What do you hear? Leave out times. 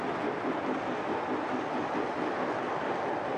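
Lionel O-gauge freight cars rolling past on three-rail track: a steady clattering rumble of metal wheels over the rails, with a faint steady hum above it.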